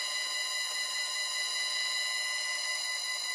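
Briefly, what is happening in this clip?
High-pitched, buzzy electrical whine from the motor of a vintage Karger lathe fed by an old Allen-Bradley variable frequency drive, running slowly at a 10 Hz setting.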